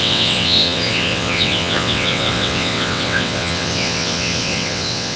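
Small birds chirping and trilling over faint outdoor background noise.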